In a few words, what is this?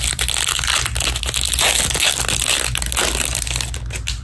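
foil wrapper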